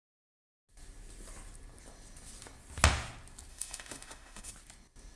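Sketchbook paper being handled and a page turned: rustling with small clicks, and one louder rustle with a knock about three seconds in. The first second is dead silence.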